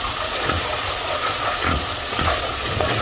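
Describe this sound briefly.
Grated onion, garlic and ground spices sizzling in hot oil in a nonstick pan, stirred with a wooden spatula that scrapes and taps against the pan now and then. The masala is being fried down until the raw onion smell cooks off.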